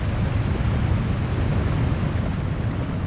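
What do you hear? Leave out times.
Muffled, low rushing of water moving in a tide pool, heard through a submerged camera; a steady wash with no distinct events.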